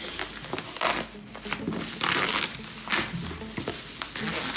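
Bubble wrap being slit with a kitchen knife and torn open by hand: irregular crinkling and tearing, with sharper crackles about a second in, past two seconds and just after three seconds.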